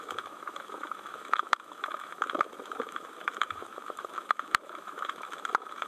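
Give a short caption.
Underwater ambience picked up through a camera housing.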